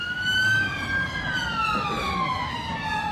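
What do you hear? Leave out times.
Police car siren winding up into a slow wail, its pitch rising, falling and rising again.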